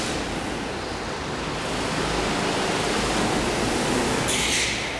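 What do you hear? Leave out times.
Go-kart engines running as karts lap an indoor track, a steady noisy drone echoing through a large concrete hall.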